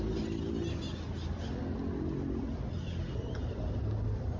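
Street traffic heard from a moving bicycle: car engines running as cars pass and pull ahead, over a steady low rumble.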